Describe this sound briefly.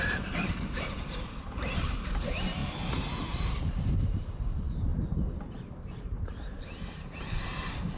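Traxxas Wide Maxx RC monster truck's brushless electric motor and drivetrain whining, rising and falling in pitch as it speeds up and slows.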